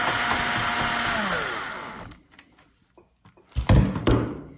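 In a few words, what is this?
cordless drill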